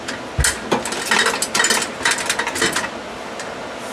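Clicks, taps and light rattles from handling the wire leads and housing of an under-cabinet LED strip light, with a sharper knock about half a second in and another near three seconds in.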